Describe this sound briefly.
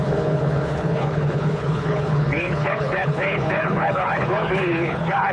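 Several Mod Lite race car engines running at low, steady revs as the field paces slowly under caution, with nearby crowd voices over it.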